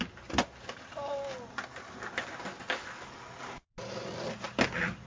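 Skateboard hitting and grinding on a skate box: sharp clacks of the board striking the box and landing, over the steady rumble of the wheels rolling on concrete. A short shout comes about a second in, and the sound cuts out briefly near the middle before more board clacks.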